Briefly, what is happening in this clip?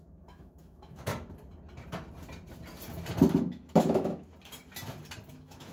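Kitchen handling noises: scattered clicks and knocks of things being moved about.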